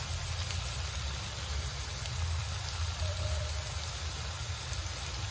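Spiced potato filling (potato pieces, onion and spices) sizzling steadily in a pan, over a low steady hum.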